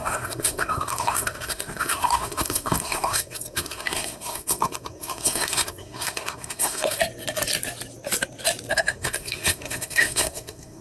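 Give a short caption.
Glossy slime being squeezed and stretched by hand, giving irregular sticky clicks, pops and crackles, with a faint steady hum underneath.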